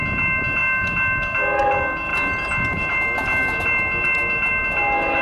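Railroad crossing bell ringing steadily, about three strikes a second. The approaching diesel locomotive's horn sounds a short blast about a second in and begins a longer blast near the end, part of its grade-crossing warning.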